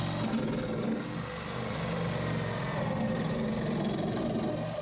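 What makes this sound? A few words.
reciprocating saw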